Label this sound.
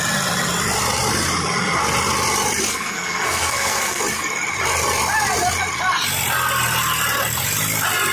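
tractor engine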